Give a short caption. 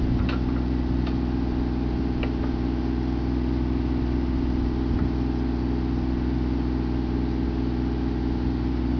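Mini excavator's diesel engine running steadily while the machine digs a trench.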